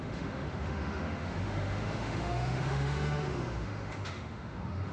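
A motor vehicle engine running nearby over a steady low rumble, swelling and rising then falling in pitch about halfway through.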